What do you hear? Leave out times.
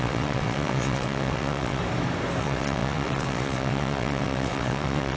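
Steady low machine hum, with a few faint taps of a knife on a plastic cutting board as raw chicken breast is sliced.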